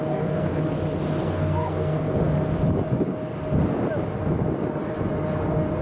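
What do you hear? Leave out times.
High-speed detachable quad chairlift's terminal machinery running with a steady whine.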